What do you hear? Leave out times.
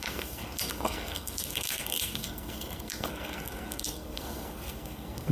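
Stir-fried crab being eaten by hand: irregular sharp cracks and crunches of crab shell, with chewing.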